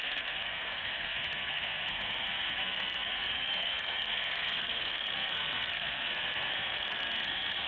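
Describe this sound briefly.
LaTrax RC car's electric motor and drivetrain whining as the car accelerates.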